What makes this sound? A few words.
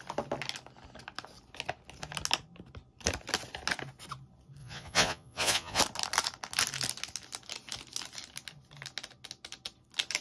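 plastic bag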